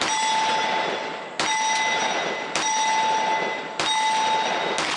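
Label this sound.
pistol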